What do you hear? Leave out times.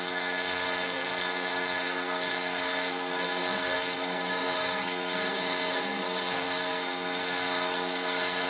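AC TIG welding arc on aluminium during a manual fillet weld: a steady buzzing hum at one unchanging pitch.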